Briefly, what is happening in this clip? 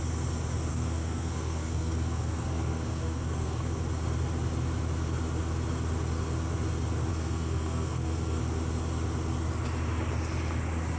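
Excavator's diesel engine running steadily, heard from inside the cab.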